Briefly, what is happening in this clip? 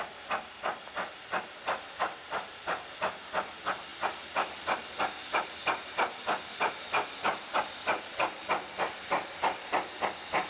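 GWR Manor-class two-cylinder steam locomotive 7812 'Erlestoke Manor' working a train.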